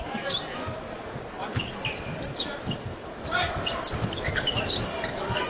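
Basketball being dribbled on a hardwood court during live play: irregular low thuds over the arena's background noise.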